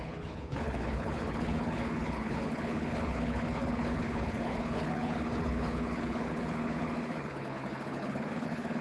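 Eurofly Minifox ultralight's engine running steadily as the open-cockpit plane taxis on grass. Its pitch drops about seven seconds in, rises briefly just before ten seconds, then falls away.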